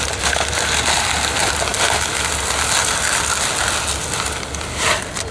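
4 mm fishery pellets poured from a bag into a plastic bait tub: a steady rattling hiss of hard pellets, with a few sharper crackles near the end.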